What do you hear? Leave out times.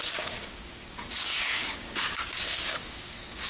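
Pages of an old pulp-paper magazine being turned by hand.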